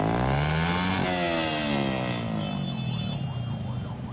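Motorcycle engine revving: its pitch rises for about a second, then falls and fades away.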